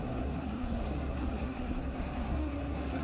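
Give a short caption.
Small fishing boat's outboard motor running steadily under way at part throttle.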